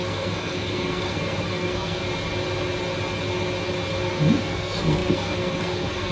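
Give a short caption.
Steady electrical hum in a small room.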